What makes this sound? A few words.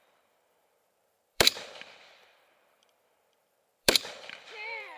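rifle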